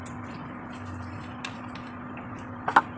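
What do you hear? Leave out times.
A few short plastic clicks and knocks as a plastic water bottle and a plastic ice-pop mould are handled.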